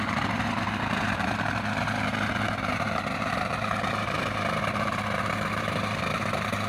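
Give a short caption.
Turbocharged Allis-Chalmers WD45 tractor engine running hard under full load while pulling a weight-transfer sled.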